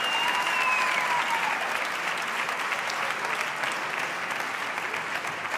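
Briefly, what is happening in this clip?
Audience applauding steadily.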